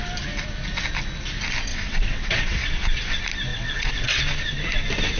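Irregular knocks and clanks of gear in a fishing boat's hold during offloading, with two heavier thumps about two and three seconds in, over a steady low hum.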